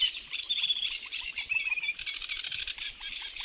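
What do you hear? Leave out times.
Small birds singing steadily in a dense chorus of chirps and trills.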